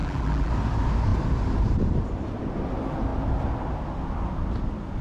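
Strong typhoon wind rushing and buffeting the microphone in gusts, with heavy low thumps about one and a half seconds in and again near the end.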